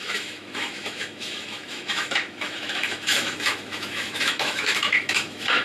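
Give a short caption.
Cardboard and paper packaging rustling and crackling as it is handled and pulled from a small box.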